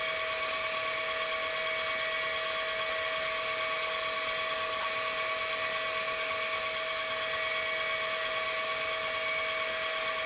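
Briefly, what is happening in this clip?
Metal lathe running steadily while its tool bit turns grade 5 titanium under coolant: a loud, even whine made of several fixed tones.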